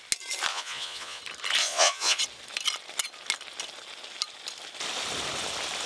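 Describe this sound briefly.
Metal spatula clinking and scraping against a metal cooking pan.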